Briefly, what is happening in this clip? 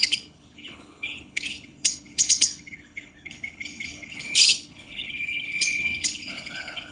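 Caged lovebirds chirping.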